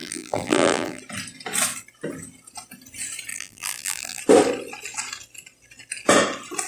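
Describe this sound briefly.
Wooden spatula scraping and knocking against a skillet as beef strips and bell peppers are stir-fried, in irregular strokes.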